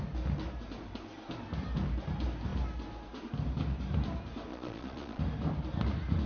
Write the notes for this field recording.
Parade on the island with marching bands. Recorded with binaural Soundman mics and Sony PCM-D100.